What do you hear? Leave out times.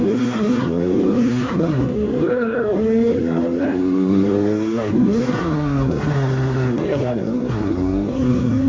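KTM 300 XC TPI single-cylinder two-stroke dirt bike engine being ridden.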